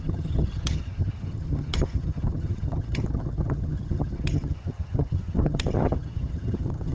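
Hammer striking metal: about seven sharp blows, each with a brief metallic ring, spaced a second or a little more apart. Heavy wind rumble on the microphone runs underneath.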